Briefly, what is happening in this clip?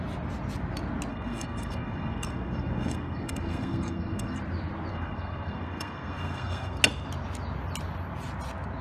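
Julienne peeler scraping down a firm yellow mango, shredding it into thin strips in many quick, repeated strokes.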